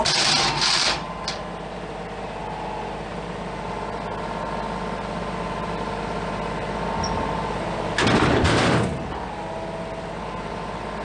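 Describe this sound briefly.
Kubota KX033-4 mini excavator's diesel engine running steadily with its hydraulics working, while sawmill slabs are loaded into a dump trailer.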